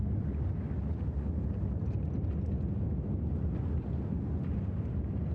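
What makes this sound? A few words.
rumble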